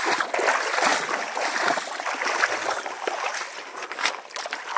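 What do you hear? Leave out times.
Shallow mountain river running and gurgling over stones, with splashing that swells and falls unevenly.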